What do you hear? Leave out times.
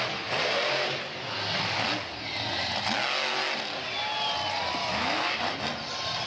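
Monster truck engine revving hard over and over.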